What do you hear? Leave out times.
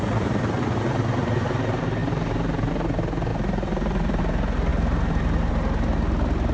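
Rescue helicopter landing close by: its rotor beats steadily and heavily over the engine's running sound.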